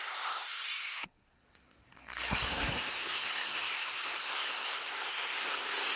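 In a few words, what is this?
angle grinder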